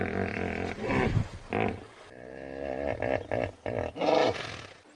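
Hippopotamus calling: a run of deep grunting calls, a longer pulsing call in the middle and another loud call near the end, then the sound dies away.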